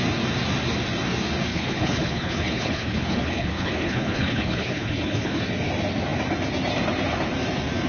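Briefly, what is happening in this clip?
Union Pacific freight train passing.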